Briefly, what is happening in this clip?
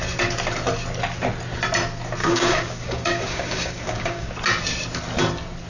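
Bernese Mountain Dog eating steak with gravy and kibble from a stainless steel bowl: sloppy chewing and lapping with frequent irregular clinks and knocks of food and tongue against the metal bowl.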